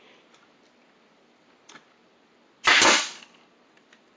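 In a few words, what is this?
nail gun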